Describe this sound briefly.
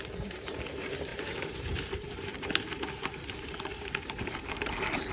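Bicycle tyres rolling over a gravel dirt road: a steady crackle of small stones with scattered clicks and rattles over a faint steady hum.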